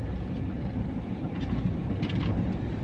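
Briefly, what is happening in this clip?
Steady road and engine rumble heard inside a moving van's cabin, with a few short clicks and rattles scattered through it.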